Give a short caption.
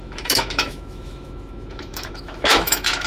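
Steel tie-down chain and ratchet binder being handled, the links clanking against each other and the binder in a run of sharp metallic clinks and knocks.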